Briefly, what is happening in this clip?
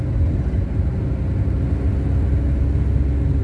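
A car driving through town streets: a steady low rumble of engine and road noise, with the engine note slowly rising and falling as it speeds up and slows down.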